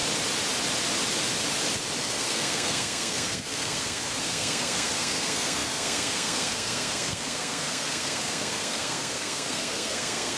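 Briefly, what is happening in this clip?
Hurricane wind and rain: a steady, dense rush of noise as the storm lashes the trees.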